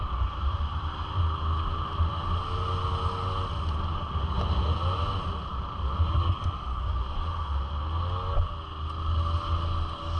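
Suzuki LT80 quad's small two-stroke single-cylinder engine running under way, its pitch rising and falling several times as the throttle is worked, over a heavy low rumble.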